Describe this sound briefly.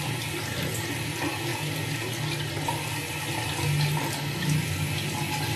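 Water running steadily from a bathroom tap into a sink.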